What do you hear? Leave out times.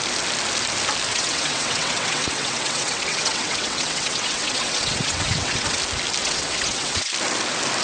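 Steady heavy rain falling and pattering on hard surfaces, an even hiss throughout.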